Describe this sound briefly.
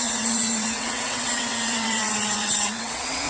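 Small high-speed rotary tool spinning up and grinding the edge of a battery cell clean, its motor pitch sagging slightly under the load.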